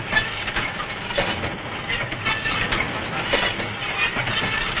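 Fish-filleting machine running: a steady mechanical clatter with irregular clicks and some hiss.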